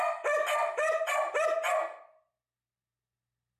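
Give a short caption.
Two American Eskimo dogs howling together, a dense run of wavering yip-howls, with two short dead gaps.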